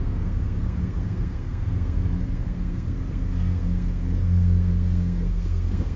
Berlin: Vermessungspunkt Friedel- / Pflügerstraße - Klangvermessung Kreuzkölln ::: 02.12.2010 ::: 19:35
Berlin, Germany, 2 December 2010, 19:35